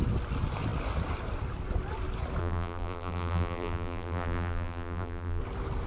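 Wind buffeting the microphone in an uneven, gusty rumble, with a faint steady hum underneath.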